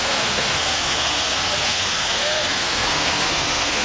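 Steady hiss of rain and car tyres on a wet city street.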